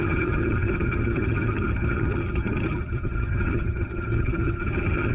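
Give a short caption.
Polaris RZR 800 side-by-side's twin-cylinder engine running steadily under way, with a steady drivetrain whine over a heavy low rumble.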